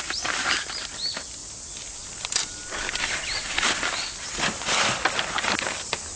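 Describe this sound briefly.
Sectioned metal tarp poles clicking and knocking together and a fabric pole bag rustling as they are pulled out and handled, with a steady high insect drone and a few short bird chirps behind.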